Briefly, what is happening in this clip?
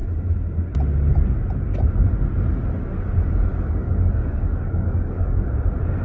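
Steady low rumble of a car's engine and tyres, heard from inside the moving car.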